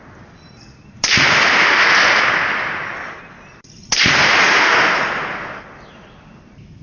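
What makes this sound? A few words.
rifle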